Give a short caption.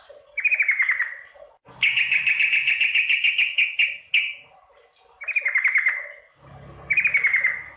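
Yellow-vented bulbul (trucukan) calling.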